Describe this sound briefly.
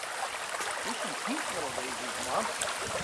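Shallow creek running over rocks, a steady babbling rush of water.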